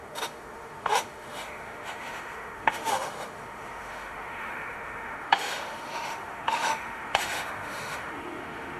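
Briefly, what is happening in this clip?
Kitchen knife chopping and scraping on a wooden cutting board: sharp irregular clicks of the blade on the wood with a rasping scrape as diced meat is pushed off the board into a bowl.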